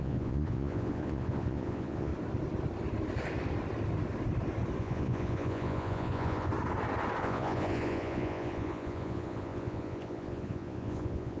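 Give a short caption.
Wind buffeting the phone's microphone over quiet street ambience.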